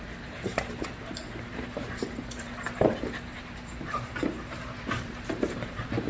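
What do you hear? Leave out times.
Five-month-old puppies wrestling in play: panting and scuffling, with short sharp sounds scattered irregularly through.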